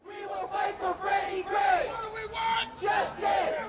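A crowd of protesters shouting, many voices at once.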